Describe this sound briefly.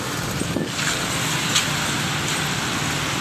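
Steady road traffic noise from passing cars and motorbikes.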